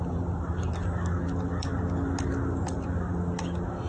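A few sharp, light clicks of a screwdriver working as an aftermarket foam air filter is tightened onto a Stihl chainsaw's carburettor, over a steady low hum.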